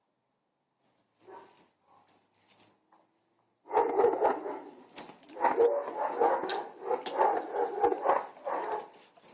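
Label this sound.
dog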